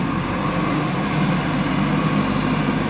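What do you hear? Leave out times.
JCB backhoe loader's diesel engine running steadily under working load as the machine drives and works its front bucket in loose soil. The sound dips briefly a few times.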